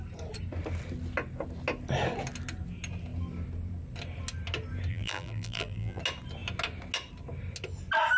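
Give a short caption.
A 3/8-inch drive ratchet wrench clicks in short, irregular strokes as it loosens a transmission plug bolt.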